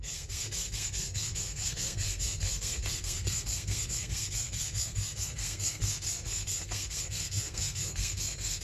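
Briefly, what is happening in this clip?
220-grit sandpaper on a hand sanding block rubbed back and forth in quick, even strokes across the top of a powder-coated aluminium snowmobile cylinder head, flattening it back to a fine finish.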